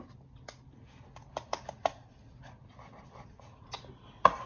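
Scattered light clicks and taps of dishes and cutlery at a meal table, with one sharp knock near the end, over a low steady hum.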